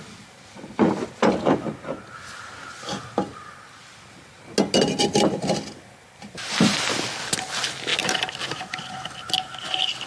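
Camp cookware clinking and clattering: a run of separate knocks and clicks, with a short stretch of hiss about two thirds of the way in.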